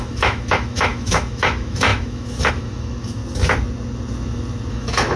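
Kitchen knife slicing a red onion into thin julienne strips on a wooden cutting board: a quick run of about a dozen sharp knocks of the blade on the board, three or four a second, then two slower single cuts.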